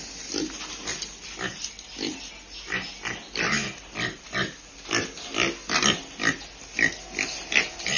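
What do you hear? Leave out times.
Young pigs in a pen grunting over and over, in short irregular calls one after another.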